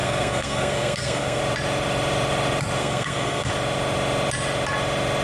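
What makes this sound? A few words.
air ratchet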